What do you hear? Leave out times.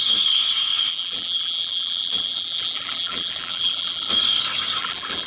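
De'Longhi Dedica EC785 steam wand frothing milk in a stainless steel pitcher.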